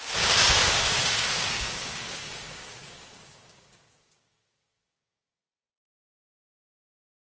Water Puddle Splash
The artificial sound of a carwheel going through a rain puddle. Car sounds sold separately.
Could also be the sound of a single wave.
I made this just to try out a new compositing technique. More practice needed...
Its not perfect, but if you or anyone find it useful, I'll be extremely happy!
At least I get a participation ribbon... right? Right??
Personal note:
This is my first sound to pass 100 downloads. It might not be the world's most impressive milestone, but as someone who loves to manipulate, and play with sound, as well as give others the resources to create something creative of their own, it truly means alot to me. Knowing that over 100 people at this point, found my creation useful in some way, brings great joy to me. I wish you all good luck in your various exciting projects.
Take care, and stay creative.
(Milestone passed on 18th of May/2021)
car, ocean, wheel, waves, shore, beach, composite, puddle, splash, water, wave, rain, sea